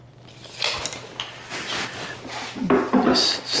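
Workbench handling noises: a light click about a second in as a pencil is set down, soft rustling, then a louder wooden knock and scrape near the end as a wooden bench hook is picked up.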